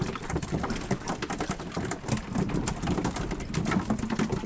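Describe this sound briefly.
Boat engine running steadily under a loud, crackling rush of wind and water.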